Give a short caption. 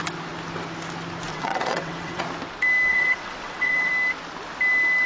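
Microwave oven beeping: three quick keypad beeps.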